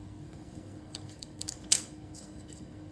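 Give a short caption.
Irregular sharp clicks and taps of a screwdriver and small screws against a laptop's metal and plastic chassis as the motherboard is unscrewed and lifted out, over a steady low hum.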